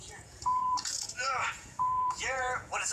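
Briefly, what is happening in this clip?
A man talking in a YouTube vlog, played through the Sharp Aquos Crystal smartphone's loudspeaker at full volume.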